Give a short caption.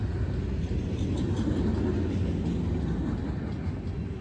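Freight cars of a Union Pacific mixed freight train rolling past close by: a loud, steady noise of steel wheels on the rails that rises and falls slightly as the cars go by.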